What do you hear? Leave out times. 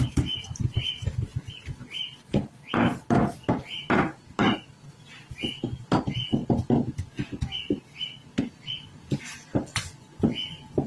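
Wooden rolling pin working a log of bread dough flat on a counter.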